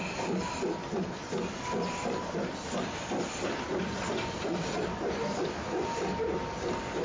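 The 1922 Vulcan 2-4-0 steam locomotive 'Myron H.' is chuffing as it pulls its train. Its exhaust beats come in a steady rhythm of about three a second, each with a hiss of steam.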